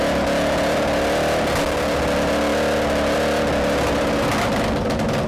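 Yamaha WR450's single-cylinder four-stroke engine running steadily at a fast idle. About four and a half seconds in, the revs drop and the individual firing pulses come through. The revs hanging high fits what the owner takes for a lean-running carburettor.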